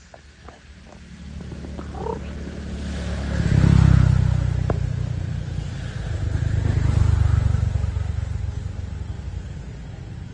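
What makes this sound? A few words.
chicken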